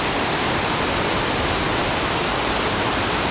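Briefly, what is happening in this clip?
Steady rush of water from the Chegem waterfalls pouring down the cliff into the fast river below.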